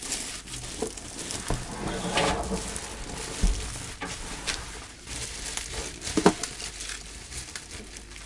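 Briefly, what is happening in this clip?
Packaging being handled while unboxing a computer case: a clear plastic bag crinkling and rustling, with scattered knocks and taps as the foam end caps and the case are moved.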